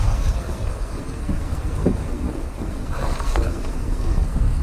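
Wind buffeting the microphone in a low, steady rumble, with water lapping against a plastic kayak hull; a short splashy rush a little over three seconds in.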